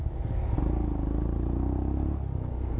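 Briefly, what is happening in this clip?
Royal Enfield Himalayan's 411 cc single-cylinder engine pulling under throttle while riding.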